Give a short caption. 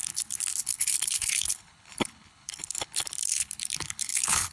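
Polished stone beads and cabochons clicking and rattling against each other as fingers handle and shuffle them, with rubbing on a leather surface. The sound comes in short irregular spells with quiet gaps between them.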